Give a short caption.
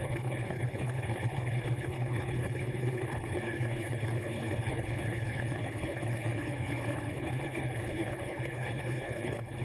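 Legends race car's Yamaha four-cylinder motorcycle engine running hard and loud, heard from inside the cockpit. The engine note stays steady, rising and dipping slightly now and then.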